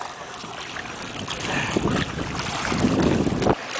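Water splashing and churning as a hooked nurse shark thrashes at the surface against the boat's hull, with wind buffeting the microphone. The noise builds through the second half and cuts off suddenly near the end.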